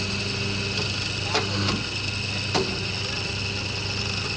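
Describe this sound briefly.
Double-die paper plate making machine running.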